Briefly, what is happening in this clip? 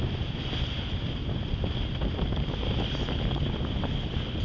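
Wind buffeting the microphone aboard a sailing yacht under way, with the wash of water.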